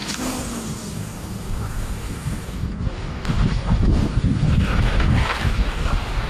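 Wind buffeting the microphone over water washing against jetty rocks, gusting louder in the second half. A thin, steady hiss runs for about two and a half seconds near the start.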